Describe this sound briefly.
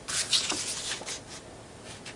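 Patterned paper and cardstock rubbed, slid and smoothed by hand on a cutting mat, in scattered bursts of dry scraping.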